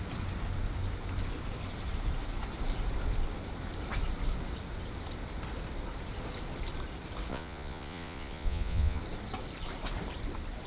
At the fishing port, Bird sound, Sound of the waves, tide, Dog barking